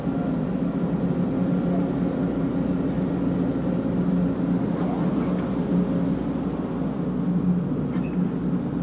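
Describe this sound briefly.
Excavator's diesel engine running at a steady speed, heard from inside the operator's cab.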